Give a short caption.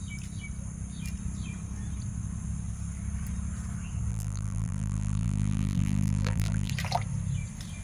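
Water poured from a small clay cup onto loose soil around a sapling, trickling and splashing.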